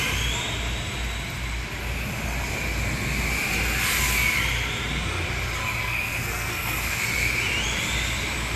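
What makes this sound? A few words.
RC car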